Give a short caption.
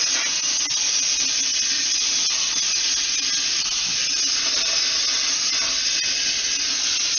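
Compressed air hissing loudly and steadily from a tyre-inflation hose into a tubeless tyre on a steel rim, escaping around the unseated bead so the tyre does not inflate.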